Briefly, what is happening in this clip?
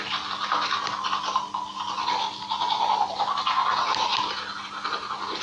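Toothbrush scrubbing against teeth.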